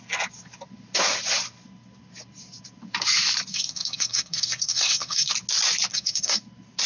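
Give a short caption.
Trading-card packaging torn open by hand: bursts of tearing and crinkling of the box wrap and a silver foil card pack, in three spells.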